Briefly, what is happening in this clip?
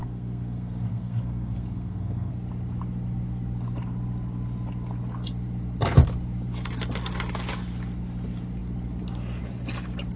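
Steady low hum of a parked car idling, heard from inside the cabin.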